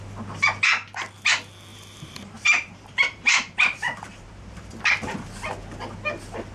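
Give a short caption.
Chihuahua puppy yipping: about nine short, high-pitched yips in two quick runs.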